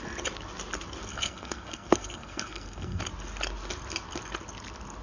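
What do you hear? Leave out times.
A person biting and chewing a shawarma wrap close to the microphone, with many small mouth clicks.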